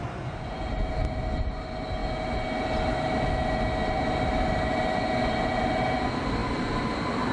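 JR Kyushu 783 series limited express electric train pulling in and braking to a stop, its rumble joined by a steady high whine that dies away after about six seconds as the train comes to rest.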